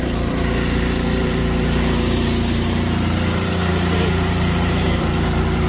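Trailer-mounted gas pressure washer's engine running steadily under load.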